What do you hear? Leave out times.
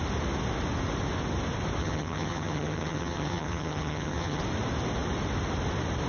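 Loud, unchanging static hiss from a recording fault, with no voice to be heard through it.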